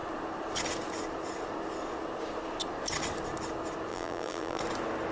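Paper wind wheel handled on its needle axis: a few short paper clicks and rustles, the sharpest about three seconds in, over a faint steady hum.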